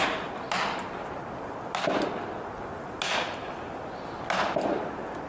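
Sledgehammer striking plastic felling wedges driven into the back cut of a tree: about seven sharp blows, roughly one a second, some in quick pairs.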